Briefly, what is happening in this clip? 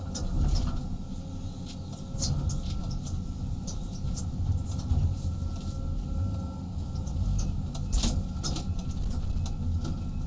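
A 35-ton excavator's diesel engine and hydraulics running under load, heard from inside the cab as a steady low rumble with a faint whine.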